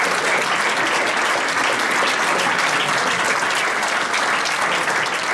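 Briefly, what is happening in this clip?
Audience applauding.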